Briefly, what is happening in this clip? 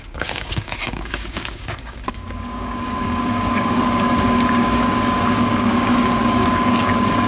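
Clicks and rustles from handling food packaging.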